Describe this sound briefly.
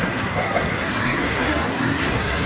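Steady outdoor background noise, an even low rumble.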